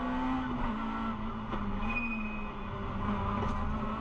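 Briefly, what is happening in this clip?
Rally car's engine heard from inside the cabin, its note rising and falling over and over with the gear changes and throttle, over steady road noise.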